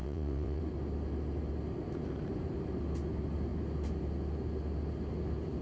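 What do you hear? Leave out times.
Airbus A319 cabin noise in flight, heard inside the cabin at a window seat: a steady roar of the CFM56 turbofan engines and rushing air, over a strong low rumble, with a few faint ticks.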